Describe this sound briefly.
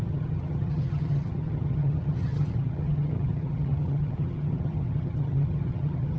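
Airliner cabin noise during the approach to land: a steady low rumble of airflow and jet engines.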